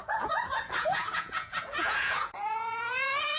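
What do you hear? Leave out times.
A person laughing hard in quick, breathy pulses.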